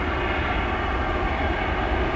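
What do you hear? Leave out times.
Airbus A320 jet engines running as the airliner rolls along the runway: a steady rumble under a layered engine whine, growing slowly louder.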